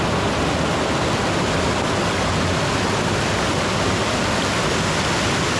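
Waterfall rushing steadily, an even unbroken noise of falling water.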